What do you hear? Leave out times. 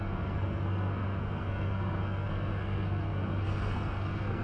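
Heavy truck's diesel engine running steadily, heard from inside the cab, under a loud hiss of rain and wet-road tyre noise.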